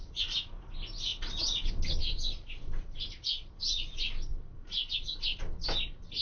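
Eurasian tree sparrows chirping in a fast, dense run of short high chirps, the noisy calling of birds squabbling at a feeder. A dull bump about two seconds in is the loudest moment.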